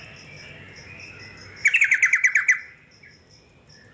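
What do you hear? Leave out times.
Yellow-vented bulbul (trucuk) calling.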